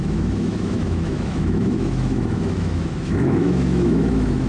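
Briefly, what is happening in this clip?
2006 Dodge Ram 1500's 5.7-litre Hemi V8 exhaust through a Dynomax Race Bullet muffler, starting up: a brief crank.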